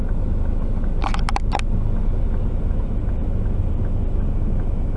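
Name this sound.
car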